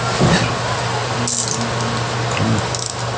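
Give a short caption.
Tools and an engine control unit being handled on a workbench.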